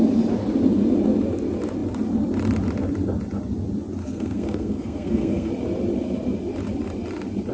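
Cabin rumble of a Toyota Vios driving on smooth asphalt, with a faint run of tok-tok knocks about two seconds in and again near the end. The knocking comes when braking; the owner traces it to the rear drum brakes, where the brake shoes catch on the drum's sidewall.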